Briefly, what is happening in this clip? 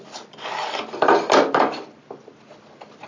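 Wood being worked by hand.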